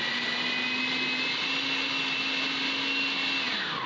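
Anex electric food processor running at full speed, grinding a cooked mince and lentil mixture for shami kabab, its motor whine climbing slightly. Near the end the motor is switched off and winds down with a falling whine.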